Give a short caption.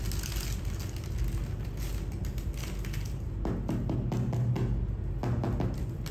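Baking parchment crinkling and rustling around a freshly baked loaf as it is lifted from a cast-iron Dutch oven and handled on a wooden board, with many short crisp crackles.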